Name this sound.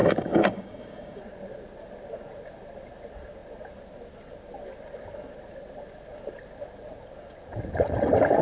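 diver bubbles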